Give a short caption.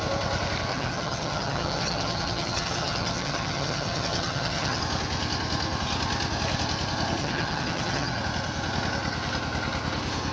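Single-cylinder diesel engine of a Kubota walk-behind tractor running steadily under load with a fast, even chug while it drags its cage wheels and plough through a flooded paddy.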